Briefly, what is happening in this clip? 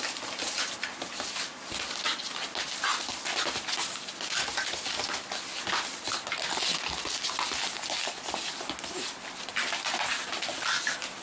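A pit bull puppy and a miniature dachshund play-wrestling on a wooden floor: quick, irregular clicking and scrabbling of claws and paws, with bumps and occasional brief dog vocal sounds.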